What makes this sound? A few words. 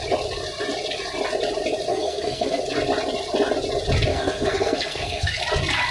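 water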